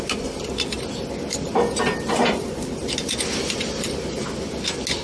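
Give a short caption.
Scattered light metallic clinks and ticks of a spanner on the mounting nuts of a new truck starter motor, with a few louder knocks, over a steady low background noise.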